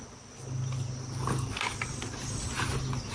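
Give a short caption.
A few sharp knocks and clicks of gear being handled.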